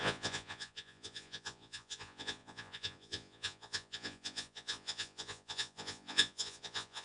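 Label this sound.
screwdriver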